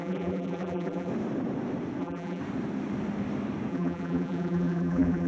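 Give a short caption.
Tram rolling along street track, heard from aboard: a steady rumble of wheels on rail and running gear.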